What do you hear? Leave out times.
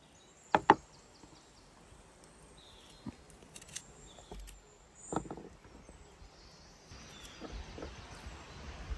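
Butter and oil sizzling in a steel wok over an open wood fire, in two loud stretches.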